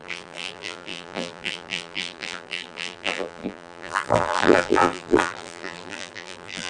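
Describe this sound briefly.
Kittens playing: a string of small, faint clicks and taps.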